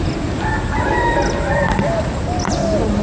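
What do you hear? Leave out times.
Birds calling by a pond.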